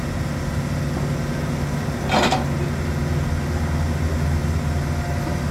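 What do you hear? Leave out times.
Takeuchi TB260 mini excavator's 2.0 L four-cylinder turbo diesel running steadily while the hydraulics work the boom, arm and thumb.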